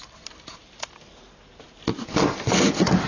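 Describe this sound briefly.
Handling noise of objects on a wooden table.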